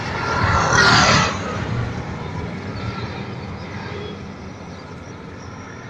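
A road vehicle passing close by: a rush of noise that swells to its loudest about a second in, then fades, leaving faint distant traffic.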